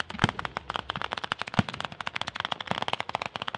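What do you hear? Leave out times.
Fireworks going off.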